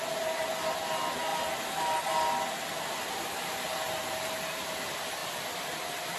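Model freight train rolling past: a steady noise of small metal wheels running on the track, with a faint steady whine.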